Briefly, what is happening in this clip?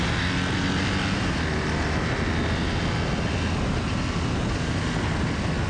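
Motorcycle engine running at road speed through a series of bends.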